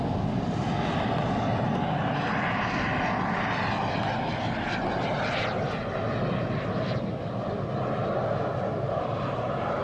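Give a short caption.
JetCat P-220RXi model jet turbine of a large scale Fiat G91 flying past: a steady high-pitched turbine whine over a rushing jet roar.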